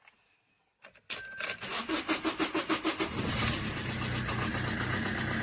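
Vauxhall Combo's common-rail diesel engine cranked over by the starter motor for about two seconds, then catching and settling into a steady idle. It starts now with the EGR blanked off, the EGR having been found to be the cause of the no-start.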